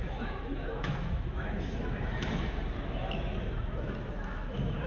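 Badminton rackets striking a shuttlecock in a rally, with three sharp smacks: one at the start, one about a second in and one about two and a half seconds in. The hits echo in a large gym hall over a steady hum of voices.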